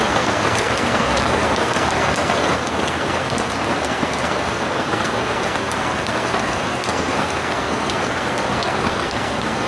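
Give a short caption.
Heavy rain falling steadily, with many distinct drop ticks over the hiss.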